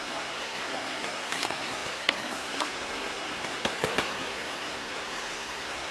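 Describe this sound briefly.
Rainforest ambience: a steady hiss with scattered light ticks and snaps.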